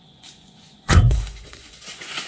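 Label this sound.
bow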